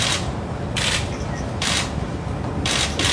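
Press photographers' camera shutters firing in rapid bursts: three short volleys about a second apart, then a continuous clatter of many shutters from about two and a half seconds in.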